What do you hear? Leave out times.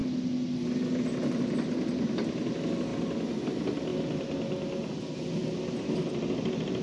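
Yanmar compact excavator's diesel engine running steadily as the machine digs, swings and tracks, with a few faint clanks.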